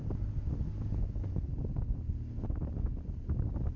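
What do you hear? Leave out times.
BMW R1200GS boxer-twin motorcycle engine running steadily while riding, with wind buffeting the camera's microphone.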